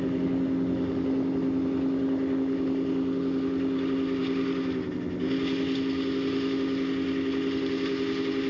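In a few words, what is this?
steam whistle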